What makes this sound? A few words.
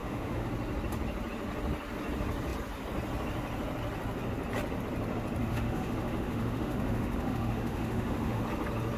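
truck engine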